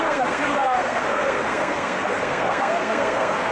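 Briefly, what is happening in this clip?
Steady rush of a flooded river.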